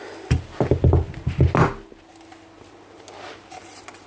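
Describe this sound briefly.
Metal parts of a Ryobi ERT-1150V router being handled on a workbench: irregular clinks, taps and knocks as the motor armature and aluminium housing are moved and fitted together.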